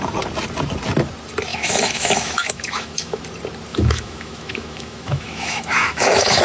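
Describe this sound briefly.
Close-up eating sounds: a metal spoon clicking and scraping inside a roasted marrow bone.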